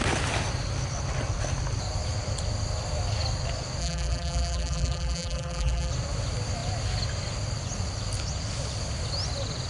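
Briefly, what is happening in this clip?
Steady high-pitched insect chorus with scattered short chirps.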